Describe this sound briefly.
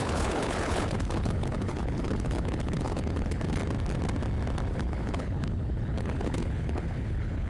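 Moto Morini V-twin motorcycle engine running on the move, its pitch rising and falling with throttle and gear changes.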